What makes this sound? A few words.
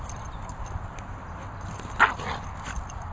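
dog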